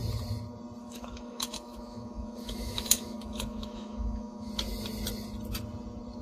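A few light metallic clicks of a wrench working a brass compression nut on a copper tube as the nut is tightened down; the sharpest click comes a little over two and a half seconds in. A faint steady hum runs underneath.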